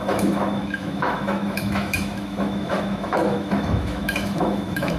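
Siemens front-loading washing machine running a wash: a steady motor hum with wet laundry tumbling and sloshing in the turning drum, a swish or knock about once or twice a second, the loudest a thump near the end.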